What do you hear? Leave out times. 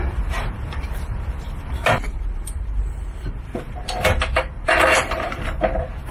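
Clicks, knocks and clatter of metal parts and hand tools being handled while refitting a motorcycle exhaust.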